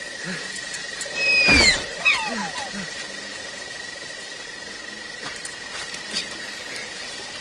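Film soundtrack of a rainy night jungle. A steady high frog-like drone runs throughout. About one and a half seconds in comes a loud animal call that glides downward, followed by a few short falling chirps.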